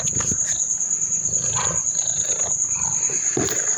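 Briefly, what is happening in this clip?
Steady, high-pitched trill of crickets, unbroken throughout.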